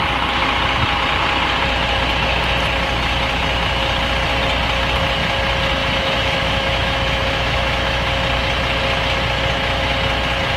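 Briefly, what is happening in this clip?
Fire truck's engine running with the aerial ladder's hydraulics at work as the ladder is swung down, with a steady whine over the rumble.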